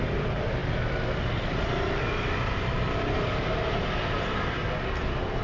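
City street traffic: a steady rumble of passing motorbikes and cars.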